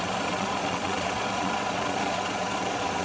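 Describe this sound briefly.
Small milling machine running a carbide end mill through the edge of a metal plate: a steady motor and spindle whine mixed with cutting noise.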